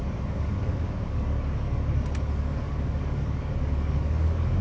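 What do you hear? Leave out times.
Diesel engine of an ADL ALX400-bodied Trident double-decker bus with a Voith automatic gearbox, heard from the upper deck. The engine note rises and drops several times as the bus accelerates and changes up through the gears.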